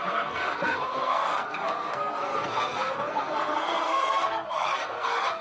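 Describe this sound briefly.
A flock of hens clucking and calling over one another without a break.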